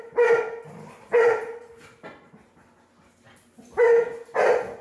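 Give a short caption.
A dog barking repeatedly in short runs of two to four barks, with brief pauses between the runs.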